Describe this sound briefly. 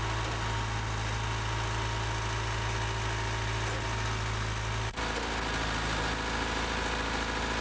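Engines running steadily from a REED A30HP Rockmaster trailer-mounted concrete line pump working beside a ready-mix truck that is discharging pea-gravel concrete into the pump's hopper.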